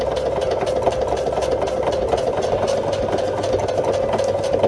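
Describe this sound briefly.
Domestic electric sewing machine running steadily, stitching through sew-on Velcro tape and fabric with a rapid, even run of needle strokes.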